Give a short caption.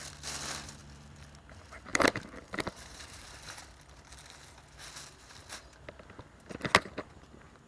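Black plastic trash bags rustling and crinkling as they are handled and dug through, with sharp knocks and clicks scattered among them.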